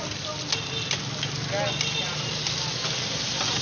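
Cubes of taro rice-flour cake sizzling in hot oil in a cast-iron pan. Two metal spatulas click and scrape against the pan now and then as they stir.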